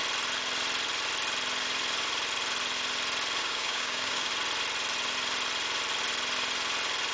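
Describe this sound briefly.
Kubota EA300 single-cylinder water-cooled diesel started on its electric starter.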